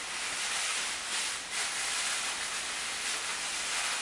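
Distant freight train of covered grain hopper cars rolling past: a faint steady hiss of wheels on rail, with a few soft clacks at irregular intervals.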